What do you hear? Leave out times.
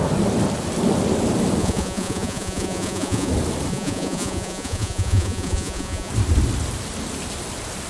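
Heavy rain falling steadily through a thunderstorm.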